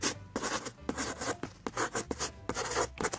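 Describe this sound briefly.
Small graphite pencil scribbling on paper in quick, irregular scratchy strokes.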